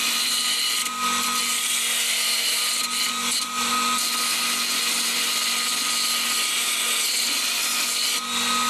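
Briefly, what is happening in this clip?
Belt grinder running with a steel knife blade held against the belt, grinding the blade's profile.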